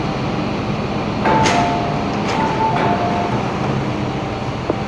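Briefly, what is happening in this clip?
MTR M-Train electric multiple unit at a station platform with a steady running hum.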